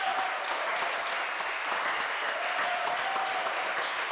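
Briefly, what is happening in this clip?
Audience applause, dense and steady throughout.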